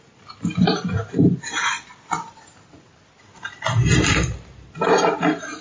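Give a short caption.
Steel amplifier case and its circuit boards being handled and taken apart: irregular metallic clinks, knocks and scrapes, with a screwdriver working at the case.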